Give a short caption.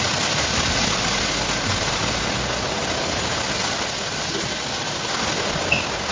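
WashTec automatic rollover car wash running: rotating brushes scrubbing the car amid water spray and machine hum, a steady loud wash.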